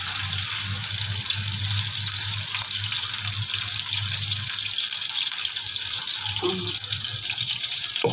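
Blended chicken frying in hot oil in a nonstick wok: a steady sizzling hiss, with a low hum underneath.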